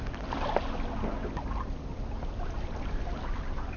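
Small waves lapping and trickling at the water's edge, a soft irregular splashing, with a faint steady low hum underneath during the first half.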